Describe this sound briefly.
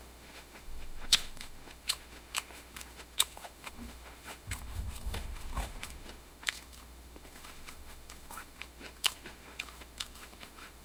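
Close-miked eating of crispy Korean fried chicken: many irregular sharp crunches and wet chewing, with a few dull low thumps.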